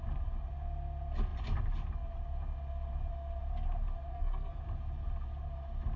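Excavator's diesel engine running under load with a steady high hydraulic whine, heard from inside the operator's cab as the boom and bucket dig. A few sharp metallic clanks come about a second in, with a fainter one later.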